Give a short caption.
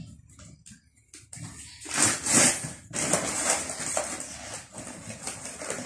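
Wrapping paper and cardboard rustling, crinkling and tearing in several uneven bursts as a child pulls the paper off a large gift box.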